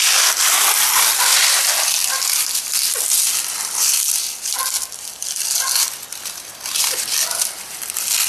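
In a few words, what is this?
rustling leaves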